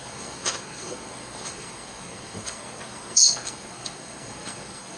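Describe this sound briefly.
A parrotlet gives three short, high chirps.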